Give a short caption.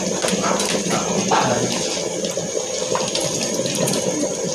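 A pot of rice and beef in tomato sauce simmering on a gas stove, a steady bubbling hiss.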